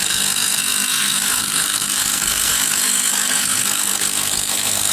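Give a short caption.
Automatic back-knife wood lathe spinning a wooden chair spindle as its long blade cuts it to shape: a loud, steady machine whine with the hiss of wood being cut.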